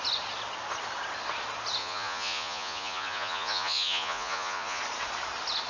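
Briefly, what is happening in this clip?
Small birds chirping and twittering in many short, quick calls, some sliding down in pitch, over a steady background hiss.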